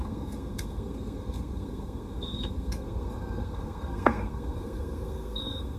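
Small metal tool clicks and scrapes of a pick working at a chainsaw's piston-pin circlip, with one sharper metallic tap about three and a half seconds in that rings briefly. A steady low shop hum runs underneath.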